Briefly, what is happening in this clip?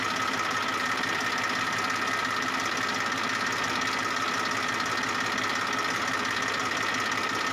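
Massey Ferguson 1035 DI tractor's three-cylinder diesel engine idling steadily, with an even, unchanging running sound.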